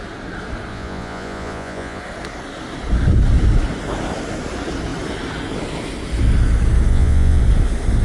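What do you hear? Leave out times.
Wind buffeting the microphone on an open ferry deck.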